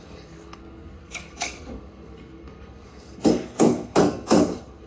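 Hammer striking at a wall: two light taps, then four hard blows in quick succession, about three a second, near the end.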